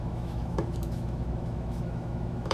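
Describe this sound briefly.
Fingernails picking and scratching at packing tape on a cardboard record mailer.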